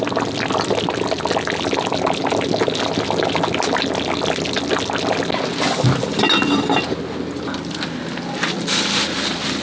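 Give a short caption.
Chicken stew simmering and bubbling in a pot over a wood fire.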